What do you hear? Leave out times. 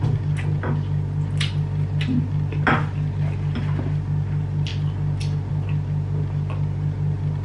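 A person chewing a mouthful of rice, beef and crunchy raw jengkol close to the microphone: wet chewing with scattered crunches and mouth clicks.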